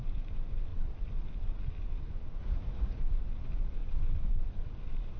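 Mountain bike riding over a block-paved road: wind buffeting the microphone as a rough, uneven low rumble, with the bike's faint light rattles over the stones on top.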